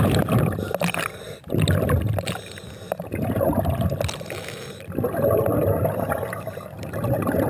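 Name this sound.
water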